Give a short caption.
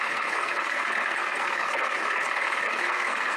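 1993 Ford F-350's 7.3-litre V8 IDI diesel engine idling steadily.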